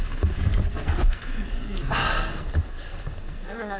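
Mountain bike rattling and knocking over a rocky dirt trail, slowing to a stop. A short hiss comes about two seconds in, and a person's voice near the end.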